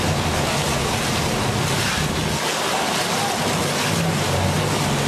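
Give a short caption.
Fire hose stream spraying and splashing against a building front: a loud, steady rushing hiss of water. A low engine drone runs underneath.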